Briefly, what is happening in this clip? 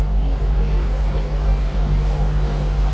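A sportfishing boat's engines running under way with a steady low drone.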